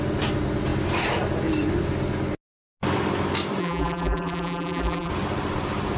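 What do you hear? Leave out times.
Metal lathe running with a steady hum.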